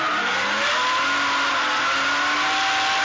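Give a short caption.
Turbocharged Toyota JZ straight-six of a drifting Toyota Soarer, heard from inside the cabin, running hard with its pitch rising and falling as the throttle is worked, over continuous tyre squeal from the sliding tyres.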